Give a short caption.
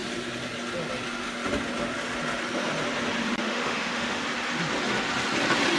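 Prewar Lionel O gauge model trains running on steel track.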